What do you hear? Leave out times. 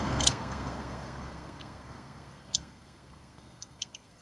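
Irregular sharp metal clicks and taps of a ring spanner on the brake lever's pivot nut of a motorcycle front brake master cylinder.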